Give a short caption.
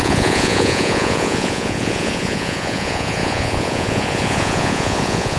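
Sea waves washing against a rocky shore: a steady rushing surf noise.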